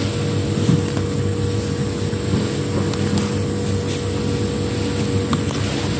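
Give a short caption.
A steady, low engine-like hum with an even mid-pitched tone running through it, and a few light clicks.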